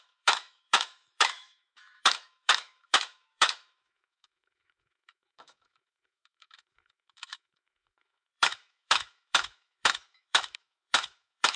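Saiga 12 semi-automatic 12-gauge shotgun with a muzzle brake firing in rapid strings, about two shots a second: eight shots, then a gap of several seconds with a few faint metallic clicks and clanks, then seven more shots.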